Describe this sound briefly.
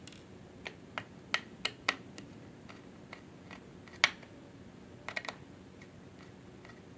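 Scattered light clicks and taps from a 2.5-inch laptop hard drive being handled and its circuit board worked loose, some coming in quick clusters of three or four.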